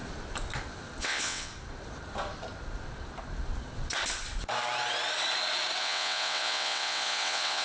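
Pneumatic brad nailer firing into plywood trim: a few light clicks and two sharp shots, about three seconds apart. Then a small electric air compressor motor spins up with a rising whine, runs steadily for about three and a half seconds and winds down near the end.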